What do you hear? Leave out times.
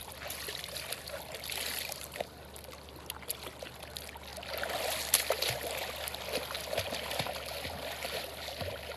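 Seawater lapping and sloshing close by at the water's edge.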